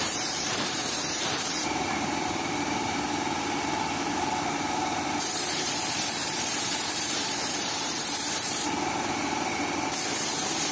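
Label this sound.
spray gun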